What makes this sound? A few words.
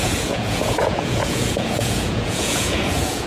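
air pump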